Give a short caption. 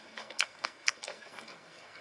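Eating close to the microphone: chewing and lip smacks as many sharp, irregular clicks, with a few louder crunchy bites of fresh cucumber slices.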